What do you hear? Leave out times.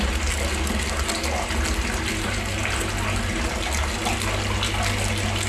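Aluminium foil crinkling and rustling as hands twist the ends of a foil-wrapped roll shut, a steady crackly rustle.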